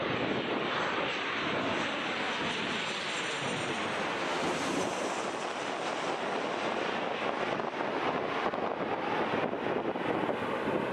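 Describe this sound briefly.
Boeing 737-800's CFM56 turbofan engines on landing approach passing low overhead: loud, steady jet engine noise.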